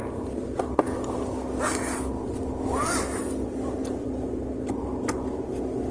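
Steady low hum of a car cabin, with handling noise from a phone being moved about: rustling swishes around one and a half and two and a half seconds in, one short rising squeak, and a few sharp clicks.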